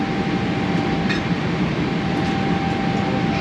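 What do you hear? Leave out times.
Steady cabin roar of an airliner in flight, with a faint steady whine running through it and a few light clinks.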